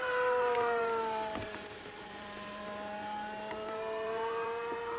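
Electric motor and propeller of a radio-control model flying wing, its special-wound Astro electric motor running in flight with a steady whine. The pitch falls a little after a second in, then rises again in the second half.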